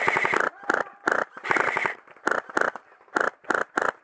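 Airsoft electric rifles firing on full auto in bursts of rapid shots. There are two longer bursts in the first two seconds, then a quick run of short bursts of a few shots each.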